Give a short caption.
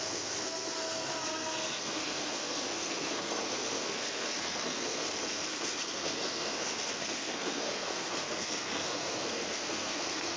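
Union Pacific diesel freight train at a grade crossing: the crossing bell rings over the growing hum of the approaching locomotives.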